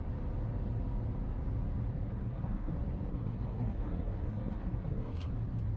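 Cabin noise of a remapped Nissan X-Trail 1.6 dCi diesel driving at high motorway speed: a steady, heavy low rumble of engine and road noise. A single short click comes about five seconds in.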